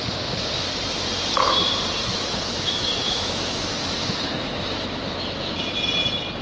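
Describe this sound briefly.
Rushing, turbulent water of a river in spate, churning in rapids over a stony bed.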